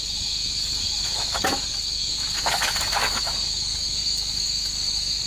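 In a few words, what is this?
digging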